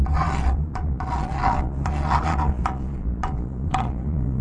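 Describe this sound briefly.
Metal tip of a correction pen scratching and rubbing across rusty steel in a run of short strokes, some with a squeaky edge.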